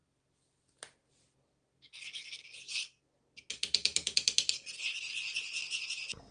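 Two light clicks from a plastic squeeze bottle, then a metal spoon stirring dressing in a marble bowl: a short scraping start, then quick rhythmic scraping and clinking against the stone, about eight strokes a second, stopping abruptly near the end.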